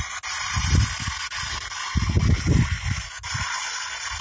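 P-SB7 spirit box sweeping through radio stations: a steady static hiss broken by a series of short low bursts of sound.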